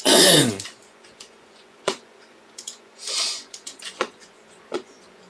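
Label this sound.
clicks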